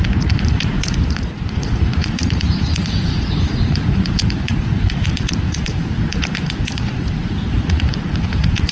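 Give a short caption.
Eastern chipmunk chewing seeds close to the microphone: sharp, irregular crunching clicks, often in quick clusters.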